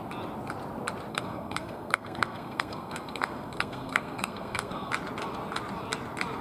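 A regular run of sharp clicks, about three or four a second, over steady outdoor background noise.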